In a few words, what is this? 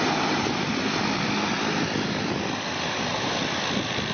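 turboprop aircraft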